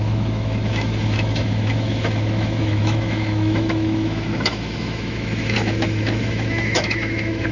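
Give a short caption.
Diesel engines of a JCB backhoe loader and a farm tractor running steadily while the backhoe dumps soil into a steel tractor trolley, with a few knocks and thuds as the loads land.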